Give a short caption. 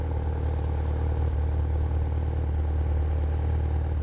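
Sonex homebuilt light aircraft's piston engine and propeller running at low taxi power, a steady engine note.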